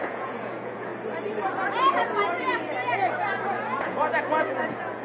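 Chatter of people talking in a busy market hall, with one voice standing out more clearly in the middle.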